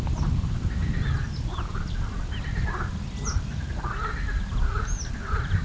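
Birds chirping with short high whistles and calls scattered through, over a steady low rumble.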